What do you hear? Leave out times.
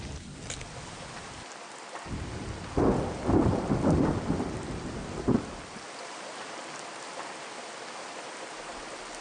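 Thunderstorm.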